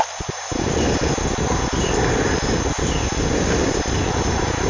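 Hawk moths' wings whirring as they hover: a low, rough whir that sets in about half a second in and then holds steady, with a few sharp clicks just before it.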